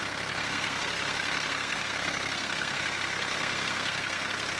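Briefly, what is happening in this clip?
Tractor engine running at a steady, unchanging speed while driving.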